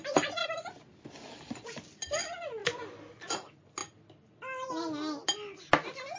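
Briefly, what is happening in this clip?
A spoon clinking against a glass mixing bowl and glass measuring cups as cake batter is poured and stirred, in scattered sharp knocks, with children's voices in between.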